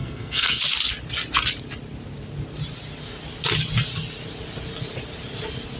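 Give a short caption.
A fibrous strip of plant material being torn and split by hand and machete for lashing.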